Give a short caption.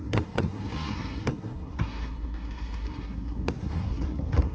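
Aerial fireworks shells bursting overhead: more than a dozen sharp bangs in irregular succession over a steady low rumble.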